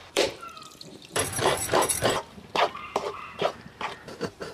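A metal spatula scraping and clanking against a steel kadhai while stirring grated coconut, with sharp knocks and scattered clicks around it.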